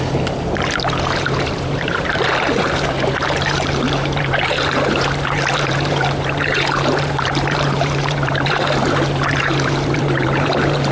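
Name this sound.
kayak paddle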